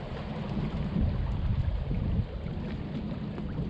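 Wind buffeting the microphone in a steady low rumble, over small waves lapping on choppy lake water.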